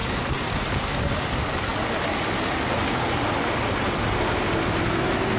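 Steady splashing of a fountain's water jets falling into its basin, mixed with the hum of city traffic.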